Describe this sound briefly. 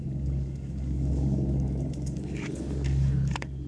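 CH-47 Chinook tandem-rotor helicopter at close range.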